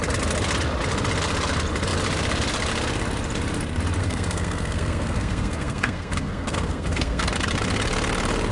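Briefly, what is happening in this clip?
1920s Harley-Davidson motorcycle engine on a homebuilt light airplane, started by hand-propping.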